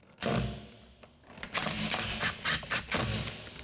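Cordless drill/driver driving a screw into a sheetrock anchor to fix a wall bracket: a sharp knock about half a second in, then the motor whirring with a quick run of sharp clacks for nearly two seconds.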